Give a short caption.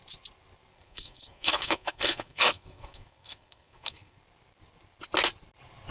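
Small steel parts clicking and clinking against each other and the metal bench top as a piece is fitted into a square steel tube: irregular light taps throughout.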